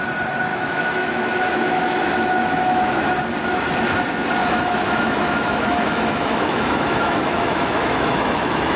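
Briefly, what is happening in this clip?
Freight train with two electric locomotives approaching and running past on the rails, a steady whine over a rumble of wheels that grows steadily louder, ending in the rolling rumble of the open freight wagons going by.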